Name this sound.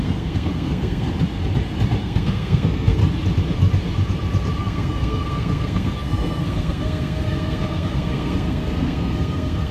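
passenger train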